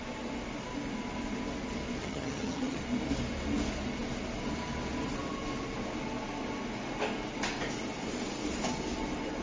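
Passenger train pulling slowly away from a station, heard from its rear carriage: a steady low rumble of wheels on rail with a faint hum, and a few sharp clicks near the end.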